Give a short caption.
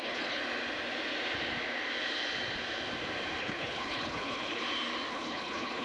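Boeing 777 freighter's GE90 turbofan engines running at taxi power close by: a steady jet whine with several held tones over engine rush.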